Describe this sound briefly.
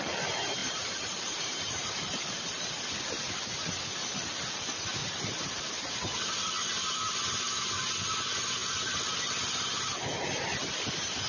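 Sawmill band saw running and cutting lengthwise through timber into boards.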